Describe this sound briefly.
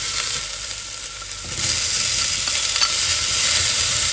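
Diced red onion and carrot sizzling as they fry in a stainless steel pot, stirred with wooden chopsticks.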